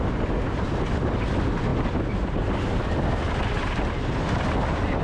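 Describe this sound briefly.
Wind buffeting a microphone held out of the window of a moving bus, over the bus's steady engine and road noise.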